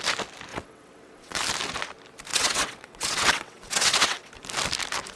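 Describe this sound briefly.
Thin Bible pages being leafed through.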